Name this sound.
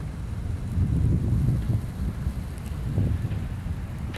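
outboard motor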